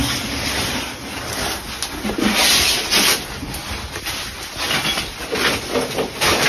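Rustling of a disposable coverall and gloves being put on, in irregular crinkly bursts, loudest about three seconds in.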